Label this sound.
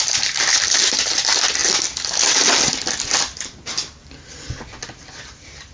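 card pack wrapper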